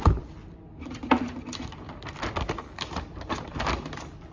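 A cardboard gift box knocked down onto a table twice at the start, then wrapping paper crackling and rustling as it is lifted and folded over the box, with another knock about one and a half seconds in.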